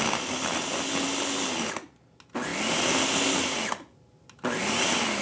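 Countertop blender puréeing thick potato and beer soup, run in three short pulses. In each pulse the motor's whine rises as it spins up and falls away as it stops.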